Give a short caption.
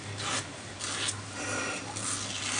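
Merkur Progress adjustable double-edge safety razor scraping through lathered stubble on the cheek and jaw in short, irregular rasping strokes. It is a noisy razor: each stroke is audible as the blade cuts the whiskers.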